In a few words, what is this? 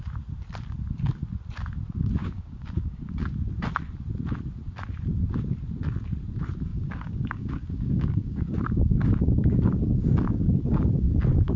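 footsteps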